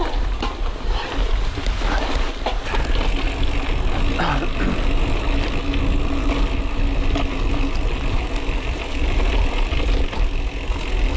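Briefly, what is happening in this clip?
Mountain bike being ridden along a dirt trail: a steady low rumble of riding noise with tyre and trail noise, and a few sharp knocks and rattles as the bike goes over bumps.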